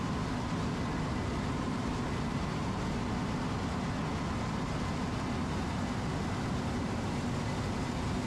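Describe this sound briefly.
Case IH 8250 combine harvester running steadily while harvesting corn: an even machinery rumble with a few constant whining tones over it that do not change.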